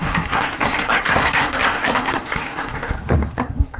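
Audience applauding with many hands clapping at once, dying away about three seconds in.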